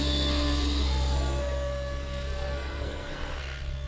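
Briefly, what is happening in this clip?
Electric T-REX 700 F3C RC helicopter in flight overhead: the steady whine of its motor and the hum of its spinning main rotor.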